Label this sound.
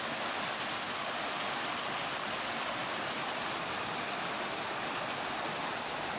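waterfall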